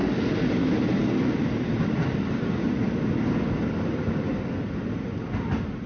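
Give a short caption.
R46 subway train pulling out and running past along the platform.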